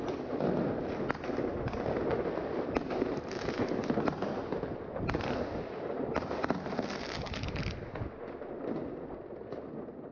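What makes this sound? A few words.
fireworks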